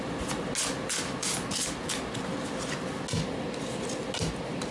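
Tarot cards being shuffled by hand and dealt onto a tabletop: a run of short, soft card flicks, then two sharper taps in the second half as cards are laid down.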